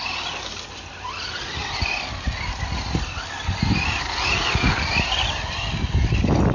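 Tamiya TT-02B electric RC buggy driving on loose gravel: the electric motor whines, rising and falling with the throttle, over the crunch of the tyres in the gravel, which gets louder near the end.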